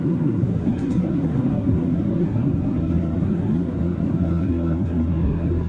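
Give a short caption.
Steady cabin noise inside a Boeing 737-700 in flight: its CFM56-7B jet engines and the airflow over the fuselage make a deep, even drone that does not change.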